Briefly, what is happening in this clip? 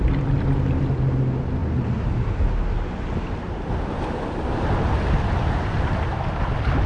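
Outdoor waterside noise: wind rushing on the microphone over moving water.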